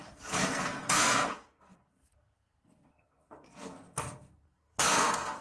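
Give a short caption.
Metal shuttering plates being lifted, dragged and dropped onto a pile, clattering and scraping in three loud spells.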